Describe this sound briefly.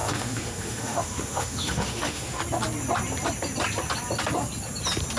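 A small flock of hens, mostly Rhode Island Reds, clucking softly now and then while foraging, with many small ticks and scratches of pecking in the litter.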